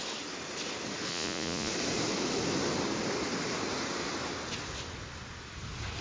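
Small waves breaking and washing up a shingle beach. The surf swells to its loudest about one and a half seconds in, then eases away.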